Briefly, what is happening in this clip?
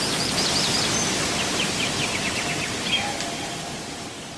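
Background nature ambience.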